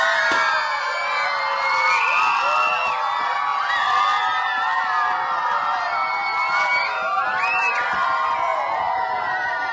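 A group of schoolchildren cheering and shouting together, many high voices overlapping in a loud, sustained cheer that breaks out suddenly and keeps going.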